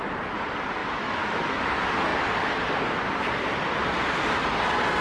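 Steady road traffic noise: cars driving past on the road alongside.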